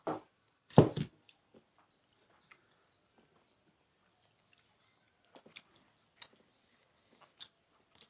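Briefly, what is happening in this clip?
Close-up eating sounds of a person eating rice and curry by hand.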